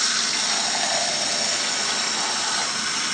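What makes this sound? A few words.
water faucet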